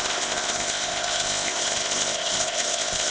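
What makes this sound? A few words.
toy gun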